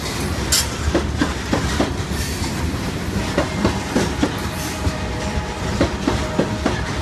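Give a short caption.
Freight train hopper cars rolling past close by: a steady rumble with rapid clicks and bangs of steel wheels over rail joints.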